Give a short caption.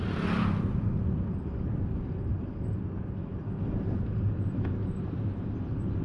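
Steady engine and road noise of a vehicle driving along a road, with three brief louder rushes of noise.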